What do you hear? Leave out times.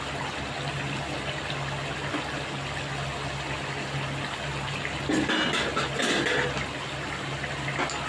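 Partridge masala gravy simmering in a steel kadai over a gas burner, a soft steady bubbling over a constant low hum.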